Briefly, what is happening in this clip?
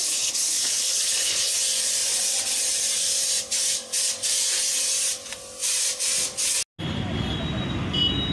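A spray gun hisses as it sprays wood finish onto a wooden sofa frame.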